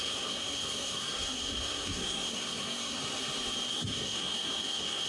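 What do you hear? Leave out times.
Drain-cleaning machine running with a steady high whine while its yellow line works inside a sewer cleanout.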